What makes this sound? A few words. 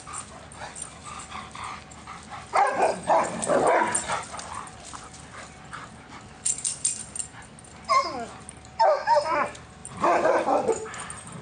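dog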